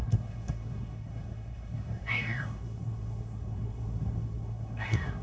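A domestic cat giving two short, high, thin meows, one about two seconds in and one about five seconds in, asking for the door to be opened.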